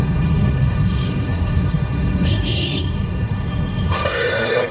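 Road traffic with a steady low engine rumble, broken by a short horn toot about two and a half seconds in and a longer, louder horn blast about four seconds in.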